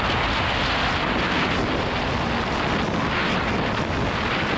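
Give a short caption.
Heavy wind noise buffeting the microphone while riding a Kawasaki Z250 motorcycle at speed, with the engine drone faintly underneath.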